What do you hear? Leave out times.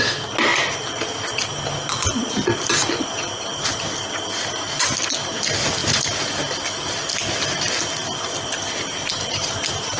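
Close-miked eating sounds: chewing and biting into fried chicken with rice, with scattered sharp clicks of a spoon against a bowl.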